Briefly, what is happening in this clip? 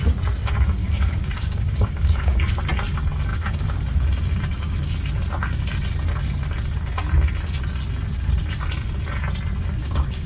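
Pooled grease sizzling on the hot steel floor of a Lang 84 Deluxe smoker's cooking chamber: a steady crackle of scattered small pops over a low rumble. The grease is heating toward a boil.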